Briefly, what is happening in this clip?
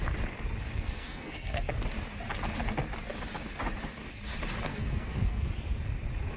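Wind buffeting the riding camera's microphone during a fast mountain-bike descent on a dirt trail, with tyre noise and the bike rattling and knocking over bumps.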